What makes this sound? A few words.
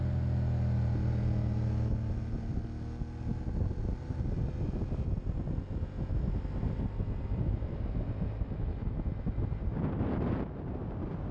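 motorcycle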